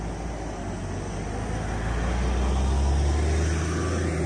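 NefAZ 5299 city bus with a Weichai WP7NG260E51 compressed-natural-gas engine pulling away from the stop, its low engine note growing louder about two seconds in and then holding steady.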